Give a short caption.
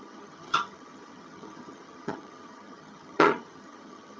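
Pliers gripping and prying at the crimped lid of a sealed sheet-metal money box (gullak): four sharp metallic clanks and scrapes.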